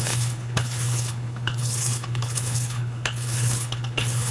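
Rubber brayer rolled back and forth over thick chalk paint on a stencil on a gel plate, a scraping hiss with each stroke, about five strokes each a little under a second long.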